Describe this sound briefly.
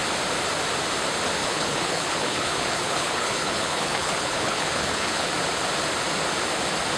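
Small two-tier waterfall pouring over stone steps and splashing into a foaming pool below: a steady, unbroken rush of water.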